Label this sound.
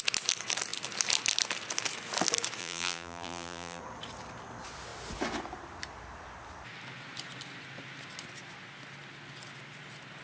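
plastic bag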